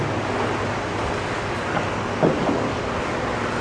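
Steady, even outdoor background hiss with no voices, broken by a faint short tap about two and a half seconds in.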